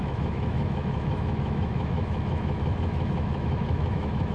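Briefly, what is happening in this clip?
Cummins ISL9 inline-six diesel engine of a 2011 NABI 40-SFW transit bus, heard from on board, running steadily at an unchanging speed as at idle.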